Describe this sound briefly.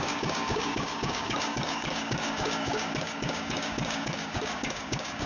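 Fairbanks Morse ZC single-cylinder stationary engine running steadily.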